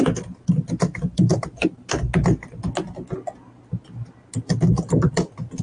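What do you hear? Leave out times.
Typing on a computer keyboard: rapid key clicks in three bursts with short pauses between them.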